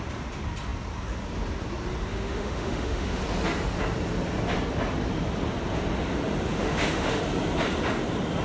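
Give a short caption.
R68A subway train pulling out of the station past the platform: a steady low rumble that grows louder as it picks up speed.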